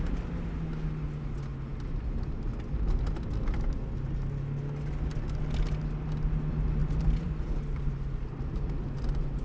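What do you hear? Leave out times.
Car engine running with road and tyre noise, heard from inside the car; the engine note slowly rises and falls several times as the speed changes.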